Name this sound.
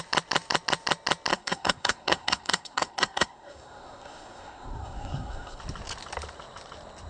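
airsoft gun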